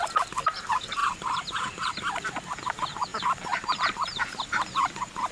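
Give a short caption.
A mixed flock of ducks and chickens calling while they forage in grass: a steady stream of short clucks and quacks.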